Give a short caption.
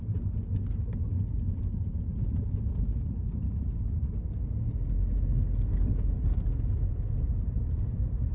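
Low rumble of a car driving slowly, heard from inside the cabin: engine and road noise that swells and eases.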